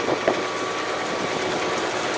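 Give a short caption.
Tractor diesel engine running under load with a rotary tiller churning stubble and soil.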